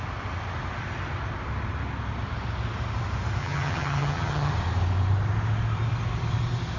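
A motor vehicle's engine running, a steady low hum that grows louder about four and a half seconds in.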